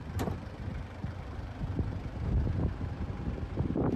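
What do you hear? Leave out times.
A Mitsubishi Pajero's engine idles with a low hum while a series of sharp clunks and knocks comes from the car's door and bonnet being opened, latched and propped.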